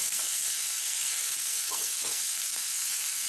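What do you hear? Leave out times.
Chopped onions, curry leaves and green chillies sizzling in hot oil in a nonstick frying pan: a steady hiss.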